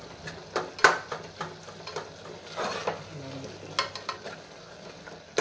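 A metal spatula stirring a cooking vegetable mixture in an aluminium pressure cooker pot, scraping and knocking against the sides in irregular strokes about once a second, over the low steady hiss of the cooking mixture.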